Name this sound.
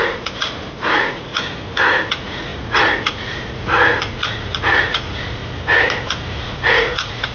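breathing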